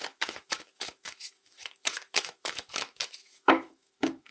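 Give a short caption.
A deck of tarot cards shuffled by hand.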